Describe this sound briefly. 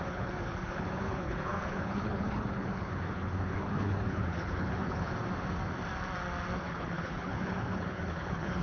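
Multirotor camera drone's motors and propellers humming steadily, picked up by the camera mounted on it, with the pitch wavering as the drone manoeuvres.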